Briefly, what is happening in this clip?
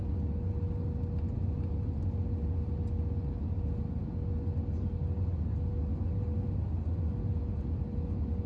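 Steady cabin noise inside an Airbus A320 airliner descending toward landing: a loud, even low rumble of engines and airflow with a thin steady tone running through it.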